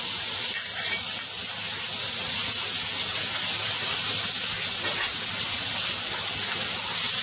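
Chopped onion, ginger and garlic sizzling steadily in hot oil in a nonstick frying pan, with a couple of sharp clicks about half a second in and again about four and a half seconds in.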